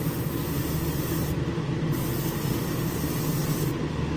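Airbrush spraying paint, a steady high hiss that breaks off briefly twice, over the constant hum of the spray booth's exhaust fan.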